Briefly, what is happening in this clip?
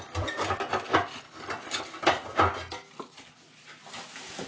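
Foil Pokémon TCG booster packs and tin packaging being handled and set down on a wooden desk: irregular crinkling of the foil wrappers with light knocks and clicks.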